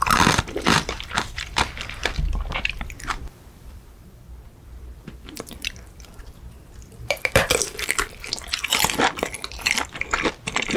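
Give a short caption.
Close-miked chewing and crunching of fried sausage, with crisp bites of the casing.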